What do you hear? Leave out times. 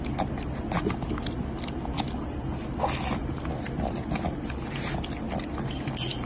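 Small dog chewing and crunching small pieces of food: irregular crisp bites and clicks over a steady low hum.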